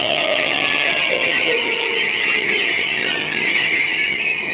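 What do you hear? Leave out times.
NSB Class 73 electric multiple unit rolling slowly into the station and past, its running gear rumbling.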